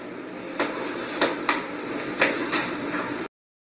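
Steady room noise with a handful of short, sharp knocks or taps, about five of them at uneven intervals, cutting off abruptly to dead silence about three and a half seconds in.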